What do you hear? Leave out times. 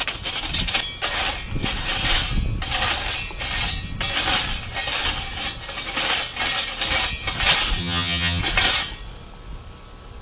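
Steel shovel scraping and raking lava rock and dirt across a hardware-cloth sifting screen, the rocks clattering and grinding against the wire mesh in repeated strokes.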